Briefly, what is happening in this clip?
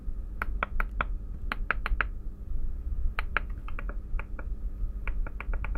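Small plastic buttons of a PocketBook 614 e-reader clicking under the thumbs, in quick clusters of two to five presses, as its menu is stepped through after the new screen is fitted.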